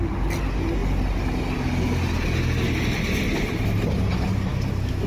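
City street traffic: vehicle engines running in a steady low rumble, with a short knock about four seconds in.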